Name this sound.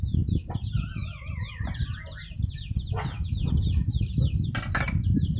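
cleaver chopping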